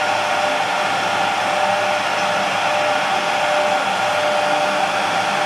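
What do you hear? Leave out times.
CNC router spindle running at speed while carving wood: a steady, loud whirring whine.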